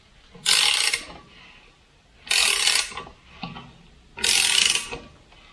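Socket ratchet clicking in three slow strokes about two seconds apart, loosening a nut.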